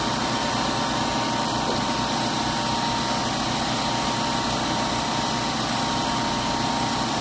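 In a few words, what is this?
machine hum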